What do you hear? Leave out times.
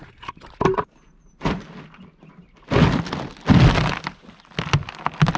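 Hammer knocking and prying wooden form boards and stakes off the edge of a cured concrete footing. An irregular run of sharp knocks and thunks.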